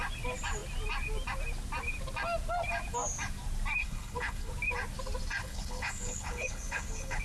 teal call soundscape ... dpa 4060s clipped to bag to zoom f6 ... folly pond hide ... bird calls from ... snipe ... redwing ... whooper swan ... shoveler ... mute swan ... moorhen ... wigeon ... barnacle geese ... pink-footed geese ... time edited unattended extended recording ... background noise ...
Alba / Scotland, United Kingdom, 4 February